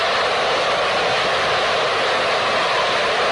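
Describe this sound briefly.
Gilmour Space Phoenix third-stage liquid rocket engine in steady burn on a static test stand: a loud, even roar of exhaust that holds its level and pitch without change.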